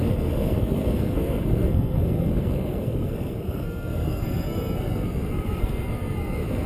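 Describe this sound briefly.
Airflow rushing over the microphone of a paraglider in flight.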